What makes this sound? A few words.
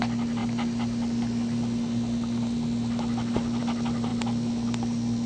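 puppy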